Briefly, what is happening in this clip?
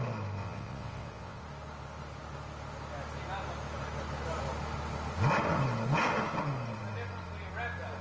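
Ferrari F12's V12 engine, its exhaust valves held open.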